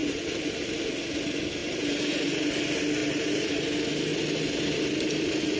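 Honda Super Cub 110 under way, its small single-cylinder four-stroke engine running steadily under a busy mechanical rattle and wind rush.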